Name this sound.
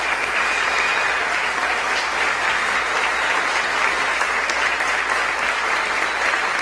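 applause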